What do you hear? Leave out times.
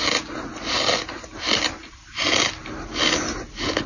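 Someone chewing a mouthful of dry fine sand.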